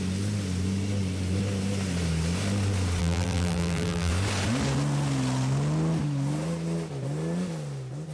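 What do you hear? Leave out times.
Engine of a Willys Rural utility wagon revving as it climbs a muddy off-road trail, its pitch rising and falling with the throttle.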